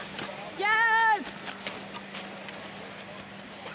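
A spectator's single high-pitched cheering yell, about half a second long, about a second in, over a few faint scattered clicks.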